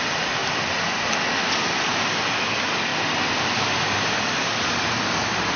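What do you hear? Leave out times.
Street traffic noise.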